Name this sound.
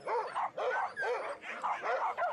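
dog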